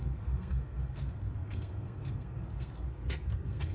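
Footsteps on a concrete sidewalk, a sharp step about every half second, over a strong, uneven low rumble.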